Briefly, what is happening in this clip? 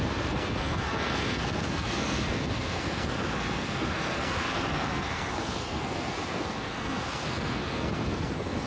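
The Rolls-Royce Trent XWB turbofans of a taxiing Airbus A350-900 running at low taxi thrust. They make a steady rushing jet noise that swells and eases slightly.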